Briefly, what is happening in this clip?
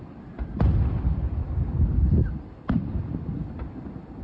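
Aerial fireworks shells bursting.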